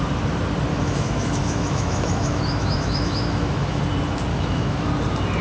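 Steady low background noise with a faint hum. About a second in, a small bird sings a quick run of short high chirps that steps down in pitch and ends after about two seconds.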